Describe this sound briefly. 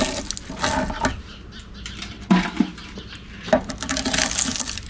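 Copper windings being pulled out of an electric motor stator with pliers.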